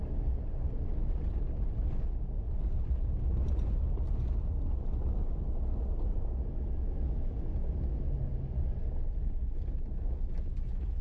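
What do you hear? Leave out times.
Off-road vehicle driving on a dirt trail: a steady engine drone and tyre rumble, with scattered knocks and rattles from bumps in the track.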